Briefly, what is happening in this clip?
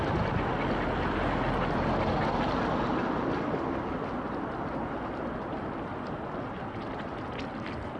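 Outdoor street noise: a steady low rumble mixed with wind on the microphone, loudest early and slowly fading.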